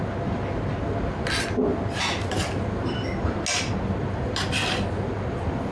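Knife and fork scraping and clinking against a plate as cooked chicken breast is sliced, with dishware knocking a few times; the sharpest clink comes a little before the middle.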